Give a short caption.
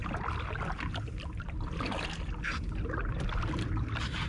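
Kayak paddle strokes.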